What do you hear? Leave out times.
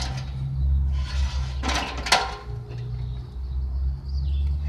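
Lattice panel scraping, rattling and knocking against a wooden fence and an aluminium extension ladder as it is lifted and hung.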